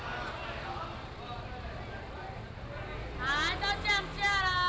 中山市場, Taiping Dist., Taichung City - noisy traditional market
Very noisy traditional market, traffic sound, vendors peddling, Binaural recordings, Sony PCM D100+ Soundman OKM II